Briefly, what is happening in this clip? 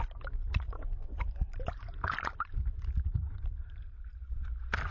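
Muffled water sloshing and gurgling around a submerged camera, over a steady low rumble, with frequent knocks and clicks against the housing.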